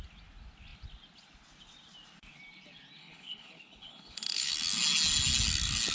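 Spinning fishing reel's mechanism running with a steady, high-pitched ratcheting buzz that starts about two-thirds of the way in, over low wind rumble on the microphone. Before it, a quiet stretch with faint bird chirps.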